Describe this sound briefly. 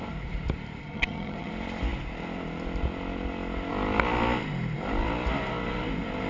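Off-road vehicle's engine running along a rough trail, its pitch rising and falling as the throttle opens and closes, with frequent low knocks and rattles from the bumps.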